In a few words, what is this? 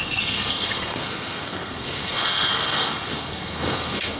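cricket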